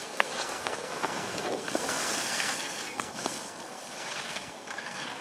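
Skis sliding and scraping over packed snow, a hiss that swells loudest in the middle, with wind rushing over the microphone.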